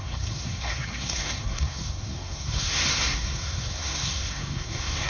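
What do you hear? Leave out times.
Hands rustling through rice plants and sloshing in shallow muddy water while feeling for fish. Short scattered rustles come through.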